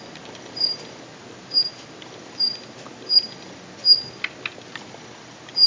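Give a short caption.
Female Daurian redstart calling.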